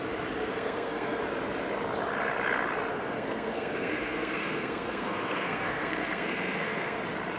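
Steady engine hum of fishing boats passing close by, with a higher whine that swells briefly about one and a half to two and a half seconds in.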